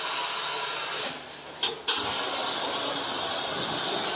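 Hollow-jet firefighting nozzle spraying water into the hot flash-box, a steady hiss of spray and steam that drops off briefly a little before two seconds in and cuts back in abruptly.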